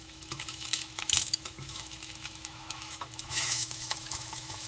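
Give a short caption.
A frozen Korean japchae pancake sizzling as it fries in a nonstick frying pan, with sharp clicks of chopsticks against the pan and a steady hum underneath.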